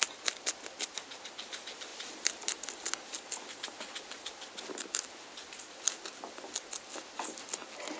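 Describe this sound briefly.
Guinea pig biting and chewing crisp yellow bell pepper held in the hand, close up: quick runs of crunching clicks with short pauses between mouthfuls.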